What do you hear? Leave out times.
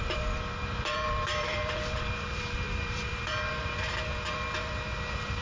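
A few sharp metallic clinks and knocks, each ringing briefly, as camp gear and a metal-framed folding camp chair are handled.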